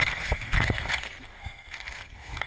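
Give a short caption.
Boxed plastic toy lightsaber being handled and knocked about: rustling and scraping of the box.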